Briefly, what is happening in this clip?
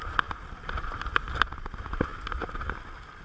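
Salsa Bucksaw full-suspension fatbike descending a dirt singletrack: wind rumbling on the camera microphone over steady tyre noise, with frequent short clatters and rattles from the bike over bumps and rocks.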